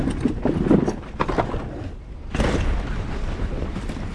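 Mountain bike riding down a dirt trail: a steady rumble of tyres and wind on the microphone, with repeated sharp knocks and rattles from the bike over bumps, loudest about two and a half seconds in.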